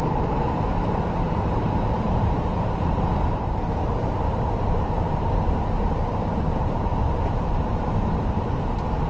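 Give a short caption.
2002 Ford Thunderbird's 3.9-litre V8 running at a steady cruise, heard from inside the closed cabin together with road and tyre noise.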